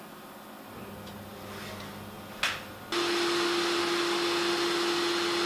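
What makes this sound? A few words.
CNC router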